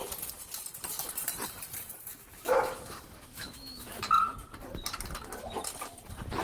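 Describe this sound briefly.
An excited dog whining and barking in short calls as it jumps up on a person.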